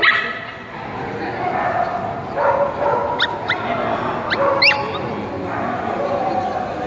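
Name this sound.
dog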